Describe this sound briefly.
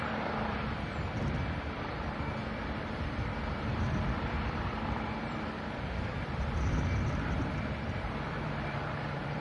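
Steady low rumble of outdoor street noise, with faint engine-like hums that come and go.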